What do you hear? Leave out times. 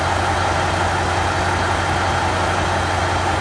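An engine idling steadily, a constant low hum with no rise or fall.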